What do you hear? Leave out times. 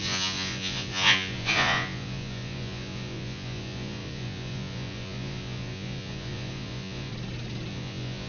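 Steady low hum of room tone, with a few short clicks and taps from handling a nail polish bottle.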